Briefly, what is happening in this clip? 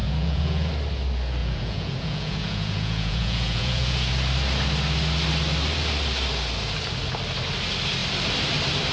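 Heard from inside the cab: a vehicle's engine running steadily while heavy rain beats on the windscreen and water sprays up from the wheels driving through flood water.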